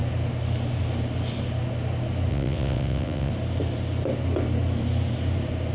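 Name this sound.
metal parts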